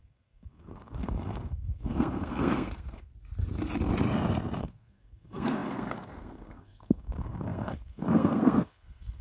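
Long-handled squeegee dragged through liquid tar over rough concrete: a rasping scrape with each push, about five strokes of a second or so each, the loudest near the end. A single sharp tap sounds about six and a half seconds in.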